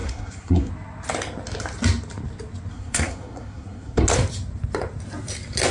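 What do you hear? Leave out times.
Kitten clambering on a wicker cat bed: irregular clicks and scratches of claws gripping the woven wicker.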